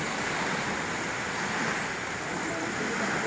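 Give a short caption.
Small waves washing onto a sandy beach.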